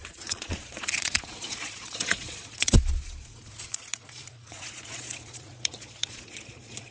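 Dry sticks and twigs crackling and snapping as they are picked up and handled, with footsteps over moss and forest litter. One loud sharp crack with a thud comes about three seconds in.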